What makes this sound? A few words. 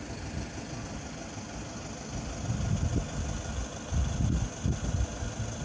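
wind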